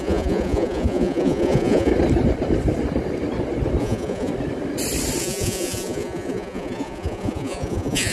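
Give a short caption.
Commuter train coaches rolling past at speed: a steady rumble of wheels clattering over the rails, with several brief surges of high hissing from the wheels.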